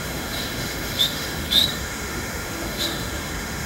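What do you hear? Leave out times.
Small birds chirping.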